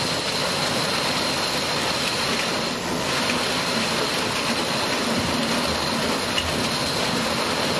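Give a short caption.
Diesel engines of sugarcane harvesting machinery running steadily close by, a dense, continuous machine noise.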